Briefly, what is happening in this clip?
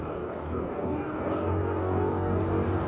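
Motorcycle engine running on the road.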